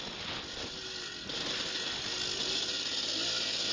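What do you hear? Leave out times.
Twinshock motocross bike engine revving hard on a dirt track, pitch climbing and falling again and again through throttle and gear changes.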